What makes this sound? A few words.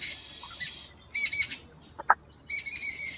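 bird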